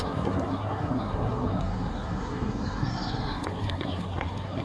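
Tennis ball being struck and bouncing on a court: a few faint knocks, then a sharp crack near the end, over a steady low rumble.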